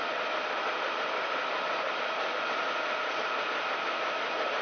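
Firefighting equipment running steadily at a car fire: an even rushing noise with a constant whine through it.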